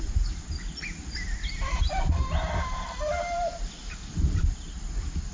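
A rooster crowing: one drawn-out call of several notes about two seconds in, over low thumps and rumble.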